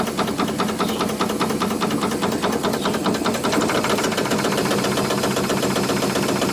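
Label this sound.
steam engine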